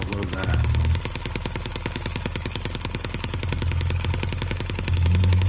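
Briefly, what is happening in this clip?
A cordless drill driver spins over a brass M17B single-cylinder model engine fitted with an oversized Traxxas nitro carburetor. The engine catches and runs on its own with a rapid, even string of firing beats. It is running a little rough, and needs its low-speed mixture tuned to smooth it out.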